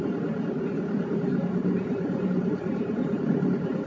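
Truck engine running steadily at low speed, heard from inside the cab, with a low hum and rumble as the truck creeps forward in slow traffic.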